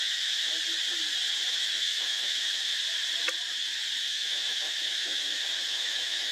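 A steady insect chorus, a continuous high-pitched buzz that does not change, with one faint click about halfway through.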